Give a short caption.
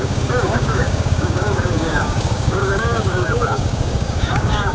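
Motorcycle engine running steadily, with a man's nearly continuous, excited commentary over it that sounds thin, as through a loudspeaker.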